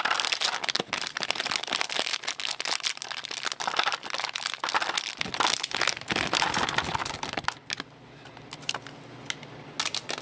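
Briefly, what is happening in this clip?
Crinkling and crushing of an instant ramen packet's plastic wrapper as it is handled and opened, in irregular crackly stretches.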